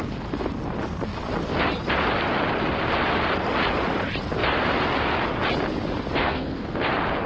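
Heavy wind buffeting on the GoPro's microphone mixed with the rumble of a mountain bike riding fast down a dirt trail, a dense steady noise with a few brief dips.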